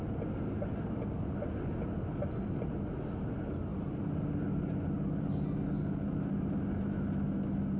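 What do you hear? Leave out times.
Truck engine and tyre noise heard from inside the cab while driving at motorway speed, a loud, steady rumble.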